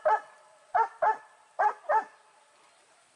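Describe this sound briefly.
Hunting dog barking on a boar hunt, in doubled barks.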